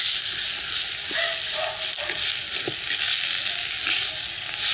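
Vegetables and tomatoes sizzling in coconut oil in a clay pot, stirred with a perforated metal ladle that gives a few short taps and scrapes against the pot.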